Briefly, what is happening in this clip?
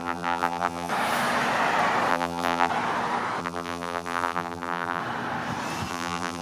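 Passing road traffic: the tyre and engine noise of cars swells and fades a couple of times over a steady low hum.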